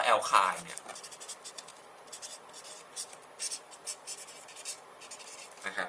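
Marker pen writing on paper: a run of short, irregular scratching strokes as words are written out.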